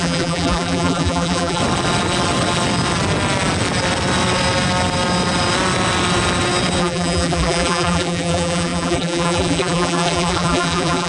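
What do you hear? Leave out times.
DJI Phantom quadcopter's propellers and motors whirring steadily, heard close up from the drone's own camera.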